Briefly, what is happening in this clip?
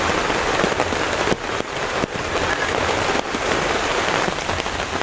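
Heavy rain falling steadily, with many separate drops striking a tarp overhead.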